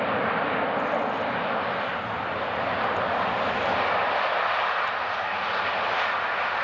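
Airbus A380-861 airliner's Engine Alliance GP7200 turbofans, a steady loud jet rush as the aircraft rolls along the runway.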